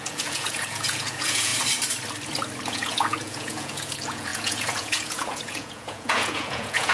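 Water splashing and trickling in a stainless steel sink as a bunch of long green stalks is swished through a basin of water and a plastic colander of vegetables drips over it.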